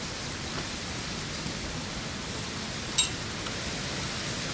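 Steady, even hiss of outdoor background noise, with one sharp click about three seconds in.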